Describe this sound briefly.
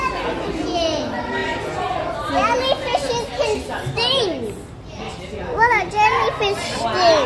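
Children chattering and calling out, several high voices overlapping.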